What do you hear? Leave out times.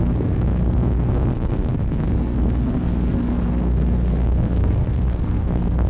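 FPV racing quadcopter's motors and propellers, heard loud and distorted through an onboard microphone, with the pitch rising and falling as the throttle changes in flight.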